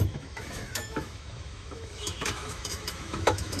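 Low steady rumble of a vehicle engine running, heard inside the cabin, with a few light clicks and knocks.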